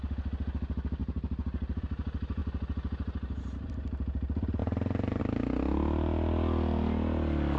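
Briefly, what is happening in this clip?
ATV engine running as it is ridden, a steady low drone with the revs rising and falling.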